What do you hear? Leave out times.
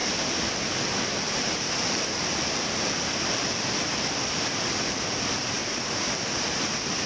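A river rushing: a loud, steady, even hiss of flowing water that never changes.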